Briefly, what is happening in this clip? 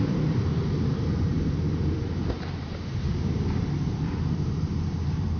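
2019+ Ford Ranger's 2.3-litre EcoBoost four-cylinder idling steadily just after a fresh oil change.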